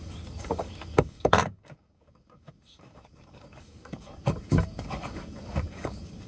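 Hands tugging and rocking a plastic car heater box to work it loose from the firewall: a scatter of short knocks and clicks of plastic on plastic, with a near-silent stretch of about a second after one and a half seconds in.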